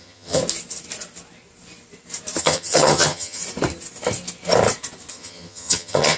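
Kittens and a cat scuffling in a cardboard box: a handful of sudden scrapes and bumps as they paw and tumble against the cardboard, the loudest about halfway through.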